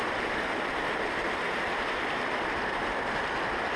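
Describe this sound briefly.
Rushing whitewater of a fast mountain river's rapids, a loud, steady wash of noise.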